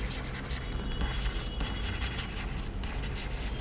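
Stylus writing on a tablet screen: light, irregular scratching and ticking as handwritten words are formed.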